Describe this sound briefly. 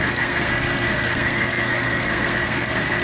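Logan 10-inch lathe running steadily under power feed as a high-speed-steel boring bar cuts inside an aluminum bore, a constant hum with a steady higher ring that stays unchanged.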